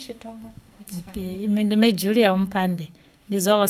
Tusimpe Pastoral Centre, Binga, Zimbabwe - how the BaTonga women produce millet flour...
our training of detailed descriptions continued with Julia Mumpande, Zubo's community based facilitator for Siachilaba, who describes here how the Batonge women plant and harvest the traditional staple grain millet (zembwe), how they pound and then grind it on a stone...